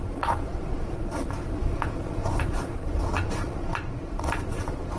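Kitchen knife chopping broccoli florets on a wooden cutting board: about eight separate chops, roughly one every half second to second.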